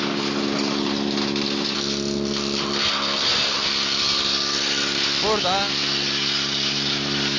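AG-1400 branch chipper running and shredding dried bay laurel branches into chips: a steady hum under a hiss.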